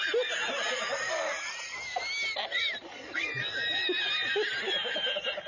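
Two men laughing hard. The laughter runs in long, high-pitched, squeaky squeals between breaths, and breaks off briefly about three seconds in.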